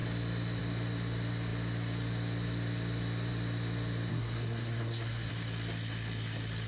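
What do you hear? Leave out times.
Vermeer BC700 wood chipper's engine running steadily at high speed.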